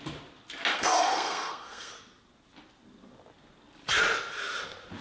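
A person exhaling hard with effort twice, about three seconds apart, with a light knock at the start of the first breath.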